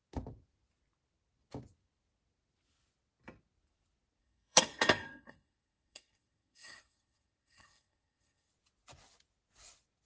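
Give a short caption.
A silicone spatula cutting butter into flour in a ceramic bowl: scattered scrapes and taps.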